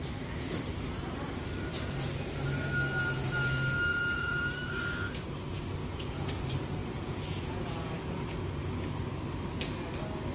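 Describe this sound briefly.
Steady low rumble of a passenger train standing at the platform, its two Alsthom diesel-electric locomotives idling.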